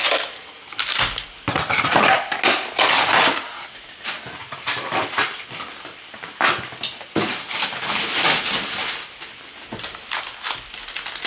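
Trading cards and pack wrappers being handled during a box break: irregular rustling and short clicks as packs are opened and cards are shuffled through.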